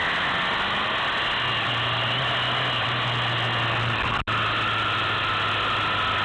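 Motorcycle engine running at road speed with heavy wind rush over an onboard microphone. The engine note shifts about one and a half seconds in, and the sound cuts out for an instant about halfway through.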